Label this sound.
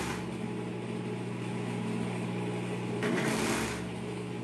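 sewing machine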